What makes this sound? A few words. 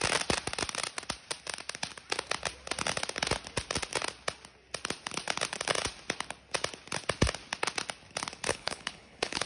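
firework fountain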